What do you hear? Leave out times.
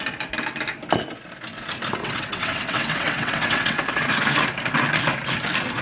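Many marbles rolling and clattering down a plastic marble-run track at once, a continuous dense rattle of clicks and knocks against the plastic chutes, funnels and wheels.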